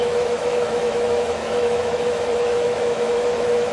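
Steady fan hum with a constant mid-pitched whine.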